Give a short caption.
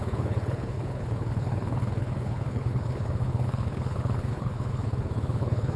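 ATV engine running steadily under way.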